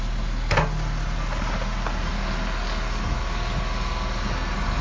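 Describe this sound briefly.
Hydraulic excavator's diesel engine running steadily during wall demolition.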